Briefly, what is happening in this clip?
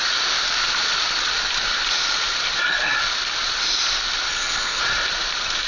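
Mountain bike rolling fast over a rough dirt path: a steady hiss of tyres on dirt and grit.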